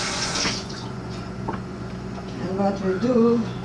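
Kitchen sink tap running as hands are washed under it, shut off less than a second in; then a few small drips and knocks at the sink.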